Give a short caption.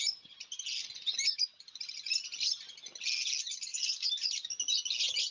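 A flock of lovebirds chattering.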